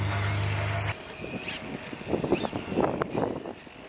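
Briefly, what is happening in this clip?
Losi Promoto-MX quarter-scale electric RC dirt bike riding around: its motor whine rises and falls with throttle.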